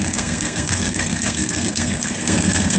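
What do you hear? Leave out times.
Juki LZ-586 industrial sewing machine straight-stitching through fabric layered over 1 cm thick: a fast, even run of needle strokes.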